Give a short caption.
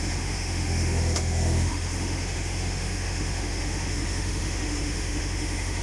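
Tractor engine running steadily as it pulls a potato digger through the soil.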